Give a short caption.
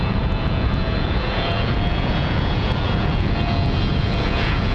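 Jet airliner passing close by, its engine whine falling in pitch as it goes past, over a continuous loud rumble.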